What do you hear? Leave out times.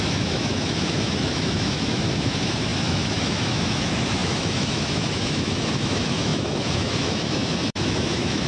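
Steady rush of floodwater pouring through a dam's open spillway gates and crashing into churning water below.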